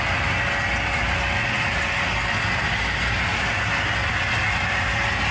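HO scale model trains running on the track: a steady whir of small locomotive motors and wheels, with a faint steady hum.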